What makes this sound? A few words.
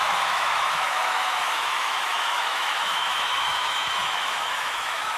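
applause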